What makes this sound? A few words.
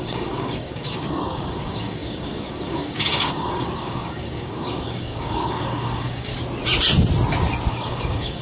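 animal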